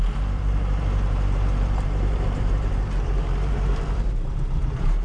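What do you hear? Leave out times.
Case 580 Super K backhoe's diesel engine running steadily, heard from inside the cab.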